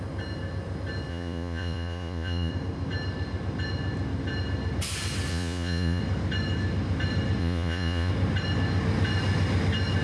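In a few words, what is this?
passenger train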